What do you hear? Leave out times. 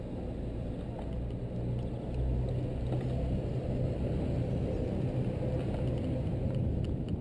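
Traffic and wind noise on a moving camera's microphone, with a motor vehicle's engine humming steadily underneath.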